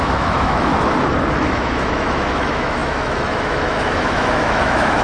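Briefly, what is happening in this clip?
Steady rumble of passing road traffic and truck diesel engines.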